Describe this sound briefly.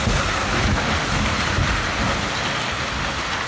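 Rubble crashing down the side of a tower block under a high-reach demolition excavator: a long rumbling, clattering cascade with repeated heavy thuds.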